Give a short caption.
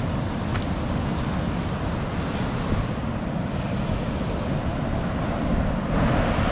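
Surf from a bigger-than-usual swell breaking on a sandy beach: a steady wash of waves, with wind buffeting the microphone.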